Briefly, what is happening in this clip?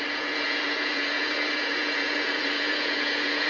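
Hydraulic pump of an RC Liebherr 926 model excavator running with a steady whine while the boom lifts a model roller on chains.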